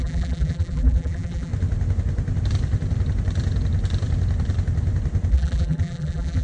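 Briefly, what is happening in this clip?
Kawasaki Brute Force 750 ATV's V-twin engine running steadily at low trail speed, heard close up from the rider's seat.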